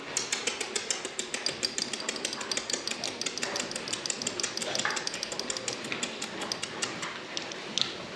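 Many piglets' hooves clicking rapidly and irregularly on a slatted pen floor as the young pigs move about.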